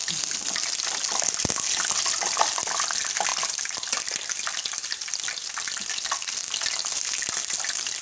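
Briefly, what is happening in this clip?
Chicken pieces deep-frying in hot oil: a steady sizzle full of sharp crackles.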